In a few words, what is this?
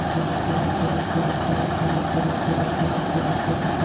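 diesel engine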